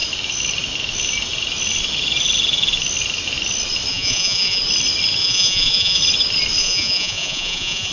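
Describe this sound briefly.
Night insects chirping in a steady, evenly repeating pattern.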